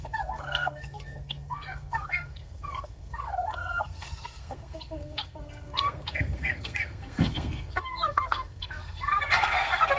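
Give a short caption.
Domestic turkeys and chickens calling and clucking by a pen.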